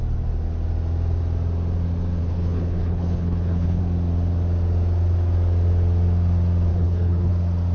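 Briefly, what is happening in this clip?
Cessna 182's piston engine and propeller heard from inside the cockpit, a steady deep drone, with sudden shifts in tone where shots of takeoff, cruise and landing roll are cut together.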